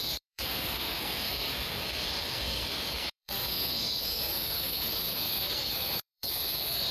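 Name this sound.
insects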